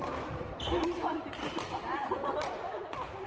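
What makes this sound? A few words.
badminton racket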